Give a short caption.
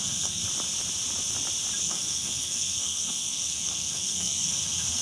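A steady, high-pitched chorus of insects chirring without a break.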